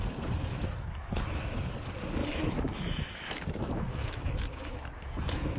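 Wind buffeting an action camera's microphone with a steady low rumble as a mountain bike rolls over a dirt jump line. Tyre noise on dirt and frequent sharp knocks and rattles of the bike over the bumps.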